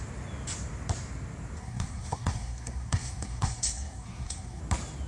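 A basketball bouncing on a hard outdoor court: several sharp bounces at uneven intervals.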